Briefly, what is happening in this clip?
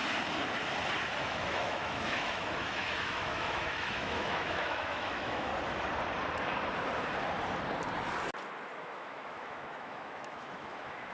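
Jet airliner engines as one plane takes off and another lands.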